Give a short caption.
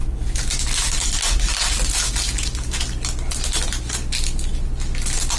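Trading-card pack wrappers crinkling as cards are handled.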